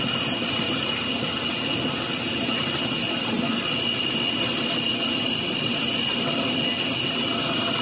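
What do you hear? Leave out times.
Kitchen tap running steadily into a stainless steel sink, with a few light clicks and knocks as baby bottles and parts are handled under the stream.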